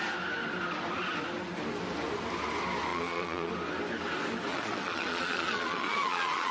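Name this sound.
car tyres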